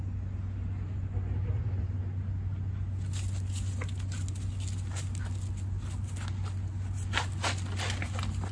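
Footsteps crunching and crackling on dry fallen leaves, with light crackles starting about two and a half seconds in, over a steady low hum.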